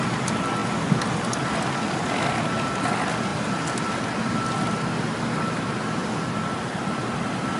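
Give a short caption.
Small electric drive motors of a self-balancing tracked robot, standing upright on the ends of its treads, giving a faint high whine that keeps cutting in and out as it holds its balance, over a steady background hiss.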